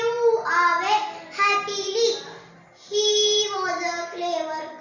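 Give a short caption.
A young girl's voice telling a story in English.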